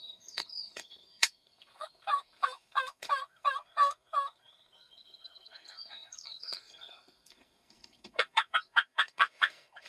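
Turkey yelping: a run of about nine evenly spaced yelps, each dropping in pitch. Near the end comes a faster, louder string of calls, and a high thin trill sounds in between.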